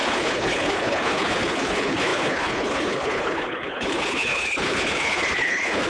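Many fireworks and firecrackers going off at once: a loud, dense, unbroken crackle and banging. About four seconds in, a thin whistle sounds for over a second, falling slowly in pitch.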